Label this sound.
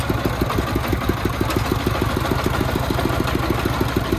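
diesel engine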